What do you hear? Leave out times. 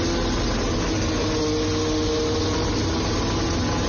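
Fortschritt E-281 self-propelled forage harvester running steadily while harvesting maize, heard from inside its cab: a constant diesel drone with a hum that wavers slightly in pitch.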